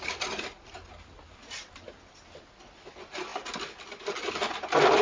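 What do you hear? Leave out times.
Wooden barrel staves rubbing and scraping against each other and the metal hoops as they are fitted by hand.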